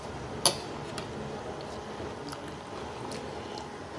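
People eating momos and chowmein, with quiet chewing and mouth sounds. There is a sharp clink of cutlery on a dish about half a second in, and a few fainter clicks after it.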